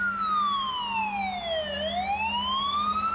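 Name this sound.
siren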